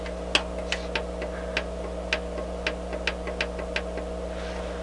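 Irregular clicking of a stereo receiver's front-panel controls, pressed or turned step by step while scrolling through its setup menu, a few clicks a second, over a steady low hum.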